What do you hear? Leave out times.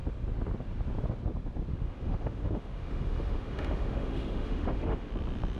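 Wind buffeting the camera microphone, mixed with traffic and road noise, on a scooter riding at about 40 to 48 km/h in city traffic.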